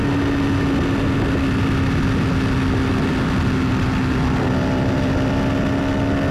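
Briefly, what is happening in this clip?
A vehicle running steadily: a constant low engine or road drone over an even rushing noise.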